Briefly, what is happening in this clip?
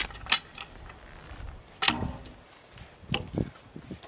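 Cant hook knocking and clanking against a pine log and the sawmill's steel bed as the log is turned into position: a series of sharp metallic knocks.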